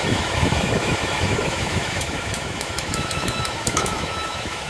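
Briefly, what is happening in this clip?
A machine running steadily, with a faint whine.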